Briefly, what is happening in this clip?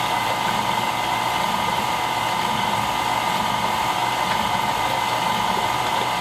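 KitchenAid 4.5-quart Ultra Power stand mixer motor running steadily at its lowest speed, driving the ice cream maker attachment's dasher: a constant motor whine with a low, regular pulsing underneath.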